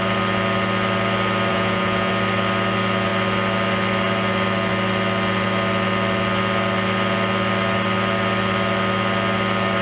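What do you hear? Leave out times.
Aerochute powered parachute's engine and propeller running steadily in level flight.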